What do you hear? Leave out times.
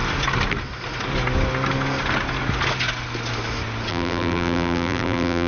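Rally car's engine heard from inside the cabin, running at steady revs over road and tyre noise.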